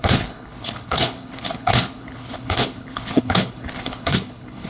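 Pokémon trading cards being slid one at a time from the front of a handheld stack to the back. Each move is a short, sharp card-on-card flick, six of them in a steady rhythm a little under a second apart.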